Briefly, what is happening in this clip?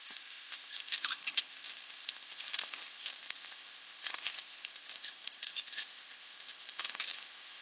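Sped-up working sounds from drawing at a desk.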